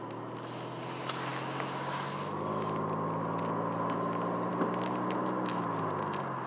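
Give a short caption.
Car engine heard from inside the cabin, its note rising slowly as the car gains speed.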